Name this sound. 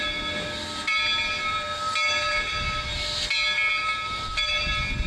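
locomotive bell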